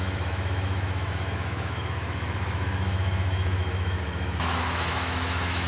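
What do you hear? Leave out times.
Wood chipper running with a steady, heavy engine drone.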